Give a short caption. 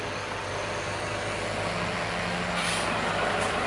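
Scania R420 truck's six-cylinder diesel engine idling steadily, with a few brief hisses.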